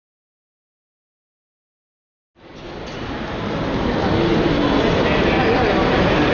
"Two years after the first soundwalk in the time of COVID19": Soundwalk
Chapter CLXXXVIII of Ascolto il tuo cuore, città. I listen to your heart, city
Thursday, March 10th, 2022, exactly two years after Chapter I, first soundwalk, during the night of closure by the law of all the public places due to the epidemic of COVID19.
This path is part of a train round trip to Cuneo: I have recorded the walk from my home to Porta Nuova rail station and the start of the train; return is from inside Porta Nuova station back home.
Round trip is the two audio files are joined in a single file separated by a silence of 7 seconds.
first path: beginning at 6:58 a.m. end at 7:19 a.m., duration 20’33”
second path: beginning at 6:41 p.m. end al 6:54 p.m., duration 13’24”
Total duration of recording 34’04”
As binaural recording is suggested headphones listening.
Both paths are associated with synchronized GPS track recorded in the (kmz, kml, gpx) files downloadable here:
first path:
second path:
Piemonte, Italia, 10 March 2022, ~07:00